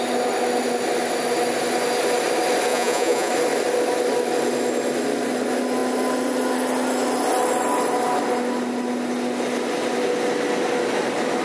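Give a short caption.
Class 232 diesel locomotive approaching and passing, its engine running with a steady drone and a high whine.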